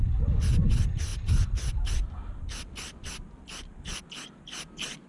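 Rust-Oleum aerosol spray can hissing in short, quick bursts, about four a second, as white primer base coat is dusted onto a part. A low rumble sits under the first two seconds.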